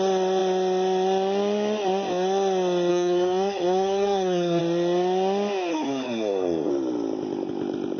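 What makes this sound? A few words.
chainsaw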